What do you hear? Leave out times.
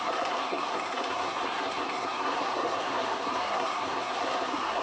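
Hotpoint Ultima WT960 front-loading washing machine on its 1600 rpm separate fast spin, the drum running steadily at high speed with a constant whine. The small load of trousers was not balanced before the spin, and the uploader calls it very unbalanced.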